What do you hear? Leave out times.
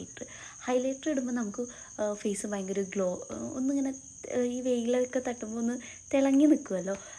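A woman talking almost without pause, over a steady high-pitched chirring of crickets.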